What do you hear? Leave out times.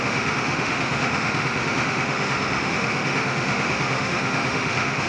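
Underground roof-bolting rig running steadily while it works a bolt into the gallery roof.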